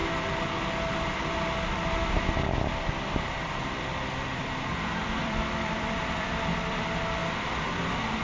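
A steady fan-like hum throughout, with a brief rustling noise and a single click about two and a half seconds in.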